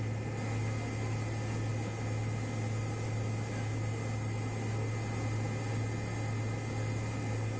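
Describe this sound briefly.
McDonnell Douglas MD-88 jet heard from inside the rear cabin while taxiing, its two rear-mounted Pratt & Whitney JT8D turbofans running at low power. It is a steady, loud, low hum with a thin, even whine above it.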